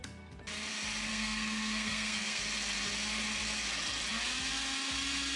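Electric countertop blender running, puréeing roasted tomatoes, onion, garlic and chiles into a red salsa. It starts about a second in with a steady motor hum. Around four seconds in the hum dips briefly, then comes back at a slightly higher pitch.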